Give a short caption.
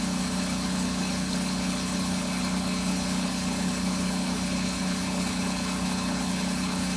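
Air compressor running with a steady hum.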